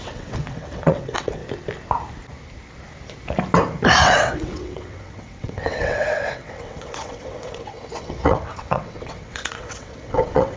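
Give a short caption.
Close-miked eating: a person chewing and crunching food, with irregular wet mouth clicks.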